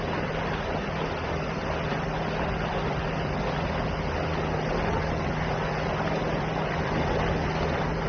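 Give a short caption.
A MacGregor 26 sailboat's outboard motor running at a steady cruising speed, with a constant low hum, water rushing along the hull and wind on the microphone.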